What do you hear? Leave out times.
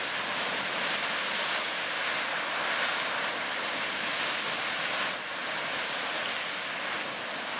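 Fountain Geyser erupting.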